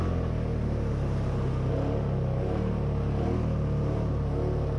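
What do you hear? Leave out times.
Honda Rubicon 520 ATV's single-cylinder four-stroke engine running steadily under load as it pushes through mud holes.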